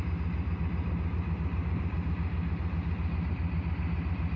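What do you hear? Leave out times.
Diesel-electric locomotive of the ZCU-30 class (a GE U30C) running under power as it draws its train out of the station, a low engine sound with a fast steady beat.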